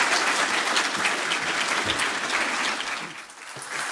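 A large audience applauding in welcome as a speaker comes on stage. The clapping dips briefly about three and a half seconds in, then swells again.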